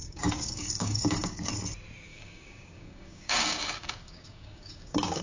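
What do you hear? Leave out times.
Steel spoon stirring and scraping seeds dry-roasting in a pan: several bursts of quick clinks and scrapes with quieter gaps between.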